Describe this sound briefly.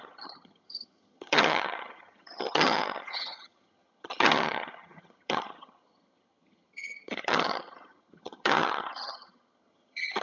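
Squash rally on a glass-walled court.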